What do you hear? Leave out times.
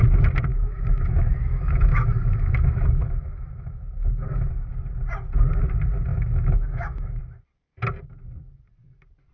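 Remote-control car's motor and drivetrain running, heard through a camera mounted on the car as it drives over snow and grass.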